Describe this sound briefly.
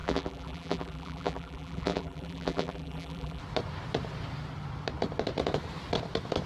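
Old Class B-era Phantom Fireworks 200-shot cake firing.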